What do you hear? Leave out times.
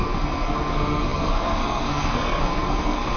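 Micro quadcopter motors and propellers whining steadily, the pitch wavering up and down as the quad speeds up and slows, over a constant low hum.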